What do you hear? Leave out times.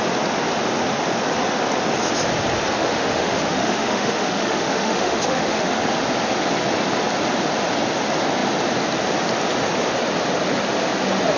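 River water rushing steadily, an even, continuous noise of flowing current.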